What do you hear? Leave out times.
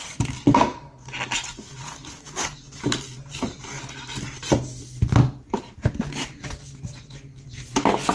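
A sealed cardboard trading-card box being torn open and handled: irregular tearing and crinkling, cardboard scraping, and sharp clicks as rigid plastic top-loaders are handled.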